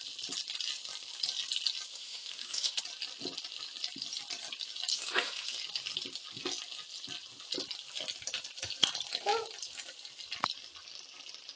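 Chopped onions and green peppers frying in oil in a pan: a steady sizzle with many small scattered pops as tomato sauce is poured over them.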